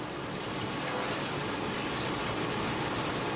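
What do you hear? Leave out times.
Food sizzling on a flat-top griddle, banana slices frying in cinnamon sugar beside a crepe: a steady hiss that grows louder.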